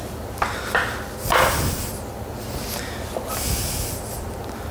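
Butcher's string being pulled and knotted around a rolled shoulder of lamb on a plastic cutting board: soft rubbing and handling sounds with a few light clicks, and a sharper tap about a second in.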